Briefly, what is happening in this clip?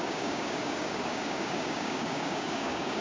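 Mountain stream rushing over boulders and small cascades: a steady, unbroken rush of water.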